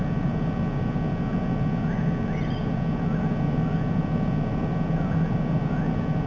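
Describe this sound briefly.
Wild birds calling around the treetop nest.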